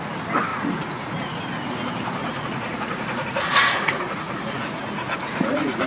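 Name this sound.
dog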